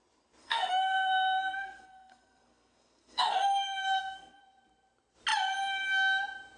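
Ring-tailed lemur calling: three long, steady cries, each just over a second long and dipping slightly in pitch at the start, about two seconds apart.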